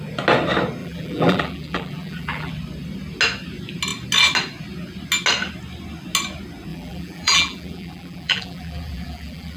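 Thin wooden skewer knocking and scraping against the glazed ceramic crock of a slow cooker while prodding hide scraps in the water: about ten sharp clicks, roughly one a second, some with a short ring.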